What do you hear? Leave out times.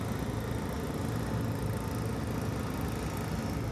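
Dodge Challenger's V8 rumbling steadily at the drag-strip starting line.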